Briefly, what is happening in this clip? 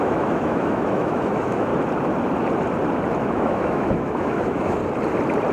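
Fast river current rushing over shallow rapids: a steady, even rush of moving water.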